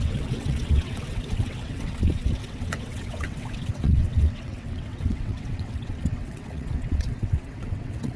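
Small waves lapping and trickling against a dock and a floating jet ski's hull, with wind rumbling on the microphone. A louder low thump comes about four seconds in.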